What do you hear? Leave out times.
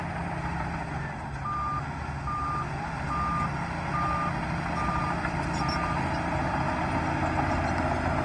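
Heavy bulldozer's diesel engine running steadily with a deep drone.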